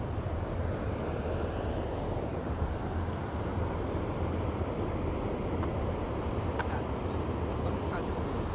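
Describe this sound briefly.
Steady outdoor ambience: a low wind rumble on the microphone under a continuous high-pitched drone of insects such as crickets.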